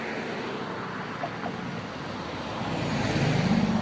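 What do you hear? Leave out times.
A box truck drives past close by and away over the level crossing.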